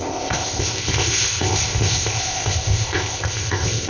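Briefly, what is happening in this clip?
Diced potatoes sizzling in oil in a non-stick frying pan while a wooden spatula stirs them.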